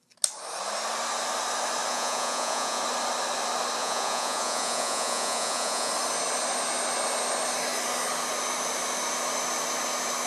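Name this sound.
heat gun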